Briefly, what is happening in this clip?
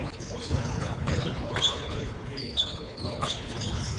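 Badminton doubles rally in a large echoing hall.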